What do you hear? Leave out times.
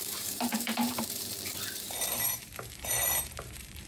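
Egg and a tortilla sizzling in a nonstick frying pan.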